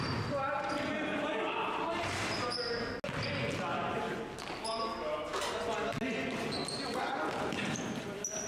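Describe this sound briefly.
Basketball game in an echoing gym: a ball bouncing on the court floor and sneakers squeaking in brief high chirps, over continuous indistinct voices of players and onlookers.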